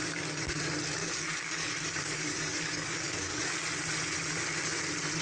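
Ghurjauli (threadfin) fish pieces sizzling steadily as they fry in hot mustard oil in a kadai.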